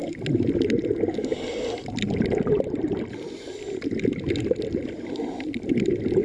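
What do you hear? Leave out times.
Muffled churning and sloshing of water picked up by a submerged camera in shallow water under waves. The sound is low and swells and ebbs irregularly, with a few brief brighter gurgles.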